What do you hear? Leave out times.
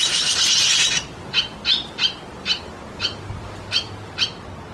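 Young barn swallows calling.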